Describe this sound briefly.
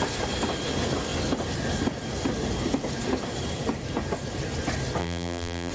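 Narrow-gauge steam train.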